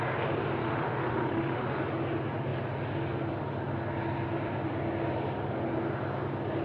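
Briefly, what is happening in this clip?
Diesel locomotives at the head of a loaded coal train, running with a steady low engine drone.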